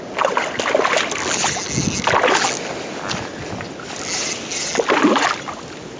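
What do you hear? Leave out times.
River water splashing and sloshing in irregular bursts, four or five in a row with sharp starts, over a steady background hiss.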